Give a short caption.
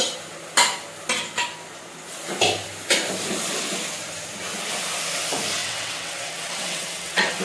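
A steel spoon clinking and scraping against a metal pressure-cooker pot as chopped ridge gourd is tipped in and stirred.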